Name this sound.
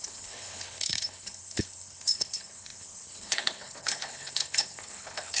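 ratchet wrench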